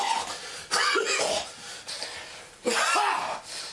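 A man coughing in three bouts: one at the start, another about a second in, and a last one about three seconds in.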